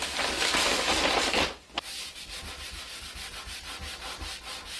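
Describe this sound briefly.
Paper towel wet with isopropyl alcohol scrubbing and wiping the plastic case of an Apple Lisa computer, in uneven bursts of rubbing with a few sharp knocks.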